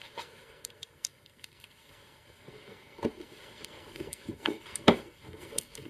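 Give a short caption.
A hand screwdriver driving small screws into the underside of a MIDI keyboard's case. Faint ticks come first.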